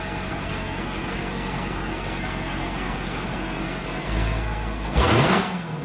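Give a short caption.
Dodge Charger SRT Hellcat's supercharged 6.2-litre HEMI V8 running at low speed as the car is backed into a garage.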